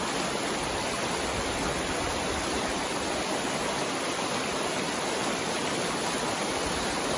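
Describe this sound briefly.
Shallow, rocky river rushing steadily over small rapids.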